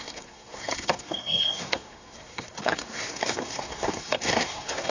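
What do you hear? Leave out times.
Plastic dashboard trim of a Toyota Camry being pried loose with a trim tool.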